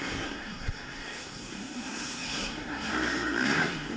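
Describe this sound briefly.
Dirt bike engine revving up and falling back again and again as the bike is ridden through turns and over bumps, heard close from the rider's helmet with wind noise on the microphone.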